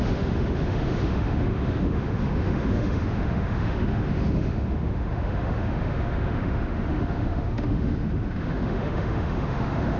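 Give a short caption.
Motorcycle engine running while riding, with loud wind rumble on the microphone.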